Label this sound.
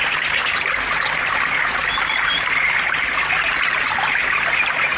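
river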